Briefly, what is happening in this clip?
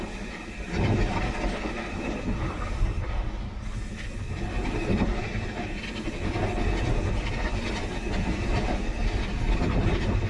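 Pivot Switchblade mountain bike rolling down a dry, loose dirt trail: tyres rumbling over sand and rocks and the bike rattling over bumps, with wind buffeting the microphone. The noise is steady but rises and falls with the terrain.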